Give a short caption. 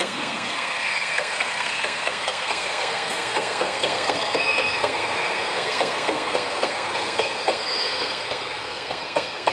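JR KiHa 110 diesel railcar arriving on the next track: wheels clicking over rail joints, with high wheel squeal.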